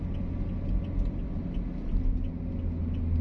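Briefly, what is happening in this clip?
Car engine and tyre noise heard from inside the cabin while driving.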